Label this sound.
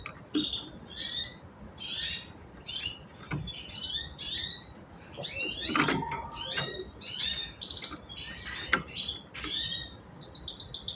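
canary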